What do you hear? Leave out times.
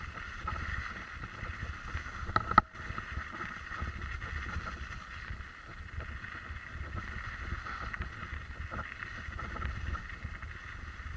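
A vehicle driving over a snow-covered track, heard from a camera mounted on it: a steady motor whine over a low rumble.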